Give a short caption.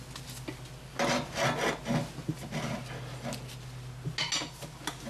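Steel tire levers clinking, knocking and scraping against a motorcycle's spoked wheel rim as the bead of a new rear tire is levered on. The knocks come irregularly, several sharp ones close together at times.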